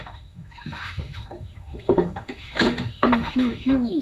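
Domestic chickens clucking in a string of short calls, most of them in the second half.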